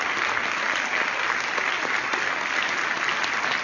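Large audience applauding steadily, many hands clapping at once, with a few voices calling out.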